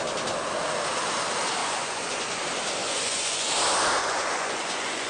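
A model aircraft's turbojet engine of about 180 N thrust running at full power as the model jet accelerates down the runway on its takeoff roll. It is a steady jet noise that swells about three seconds in as the jet passes, then drops in pitch as it moves away.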